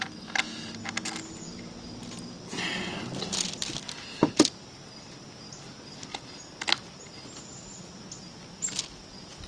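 Small metal hardware being handled and fitted into a hole in a wooden board: scattered sharp clicks and taps, the loudest about halfway through, over a low outdoor background.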